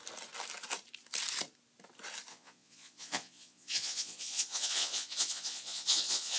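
Foil wrappers of 2010 Bowman Platinum baseball card packs crinkling as the packs are handled and laid out, with a pack torn open in the second half, where the crackling becomes dense and continuous.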